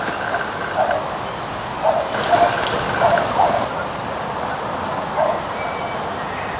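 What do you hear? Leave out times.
Short animal calls, one after another in small clusters, over a faint high steady tone that starts and stops.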